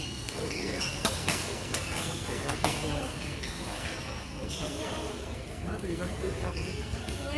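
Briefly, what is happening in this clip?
Badminton rackets striking shuttlecocks on several courts, giving sharp cracks at irregular intervals, mixed with short high squeaks and a background of distant players' chatter.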